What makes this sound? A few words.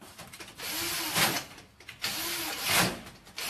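power driver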